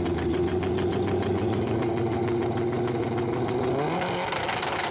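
Drag-racing motorcycle engines running steadily at the starting line. About four seconds in, the engine note rises as they are revved up.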